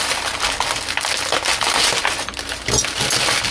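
Mailer bag and its packing crinkling and rustling as they are handled and opened, with irregular crackles and a few sharper clicks.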